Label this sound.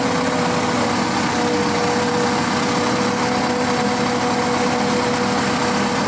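crane engine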